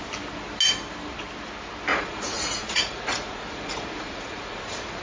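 Metal spoon clinking and scraping against a plate of fried rice: one sharp ringing clink about half a second in, then a few lighter clicks and a short scrape.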